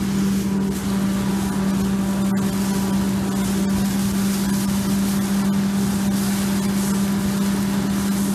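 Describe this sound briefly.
Truck-mounted leaf vacuum running steadily: its engine and suction fan make a loud, even hum with one strong low tone, over a constant rushing noise.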